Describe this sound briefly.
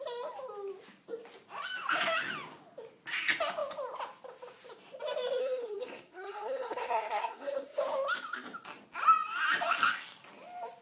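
A baby laughing while being tickled, in several long bouts of belly laughter with short breaks between them.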